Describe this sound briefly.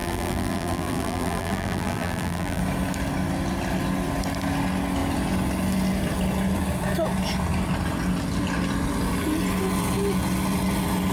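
Small electric winch motor on a radio-controlled toy tow truck running steadily as it hauls a toy Jeep out of a river on its cable.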